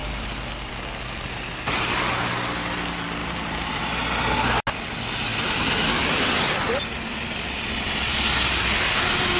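Road traffic passing on a wet highway: tyres hissing on the rain-soaked road, with engine hum from passing buses, cars and a motorcycle. The sound changes abruptly at edits about two and seven seconds in, and drops out for a moment about four and a half seconds in.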